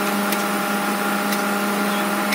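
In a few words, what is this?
computer fan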